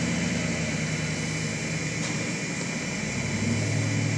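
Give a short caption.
3D printer running just after being switched on.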